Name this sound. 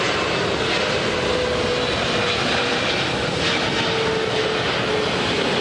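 jet airliner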